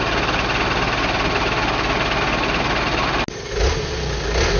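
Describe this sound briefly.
Mitsubishi dump truck's diesel engine running steadily.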